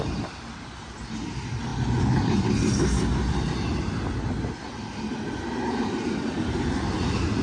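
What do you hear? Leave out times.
Double-stack intermodal well cars of a freight train rolling past: a steady rumble of steel wheels on rail with clickety-clack over the rail joints, rising and falling as the cars go by.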